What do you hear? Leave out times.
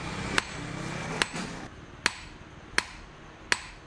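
Blacksmith's hand hammer striking a red-hot steel knife blank, forged from bearing steel, on an anvil block.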